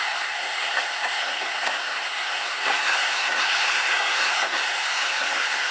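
Road noise inside a car's cabin at expressway speed: a steady rushing of tyres and wind with a faint engine hum, and a few light clicks.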